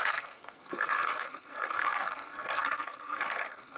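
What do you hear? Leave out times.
A kitten playing on a cat scratcher toy with a plastic ball track.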